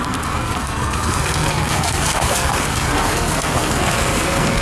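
Shallow water splashing and trickling at the shoreline, with a low wind rumble on the microphone and a few faint clicks.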